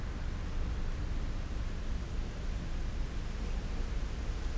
Via Bellosguardo, Trieste, Italy - nocturnal sonic scape